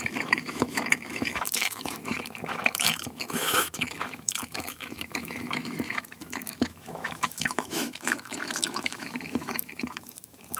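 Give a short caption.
Close-miked eating of jjapaghetti noodles.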